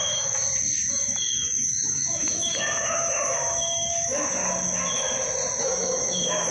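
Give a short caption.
Night-time animal chorus.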